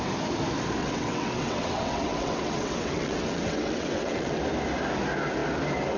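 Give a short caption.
Amusement ride vehicle running along its track through a dark tunnel: a steady, loud rumbling noise.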